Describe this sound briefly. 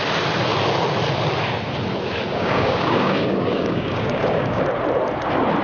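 Aircraft engine noise from airplanes flying display passes, with a sweeping, hollow tone that comes and goes as they pass.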